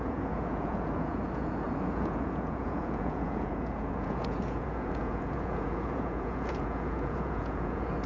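Steady cabin noise inside an Airbus A320 airliner: the engines and airflow as a loud, even rush. A few faint clicks come through it, about halfway through and near the end, as the seat-back pocket and tray-table latch are handled.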